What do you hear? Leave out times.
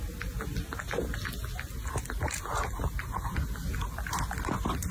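A young kitten suckling milk from a feeding bottle: a run of quick sucking clicks, with small noises from the kitten now and then.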